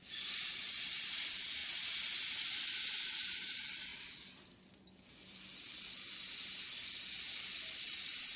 single track studio recording with 30” rainstick played to emulate the sound of a tranquil surf, recorded at 6-feet, centered, at Soundwell home studio, Boise Idaho USA, on Zoom H4 mic